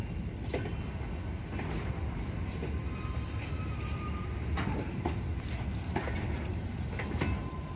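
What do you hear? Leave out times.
Container flat wagons of a freight train rolling past close by: a steady rumble of steel wheels on the rails, with clicks and knocks as the wheels pass over the rail joints.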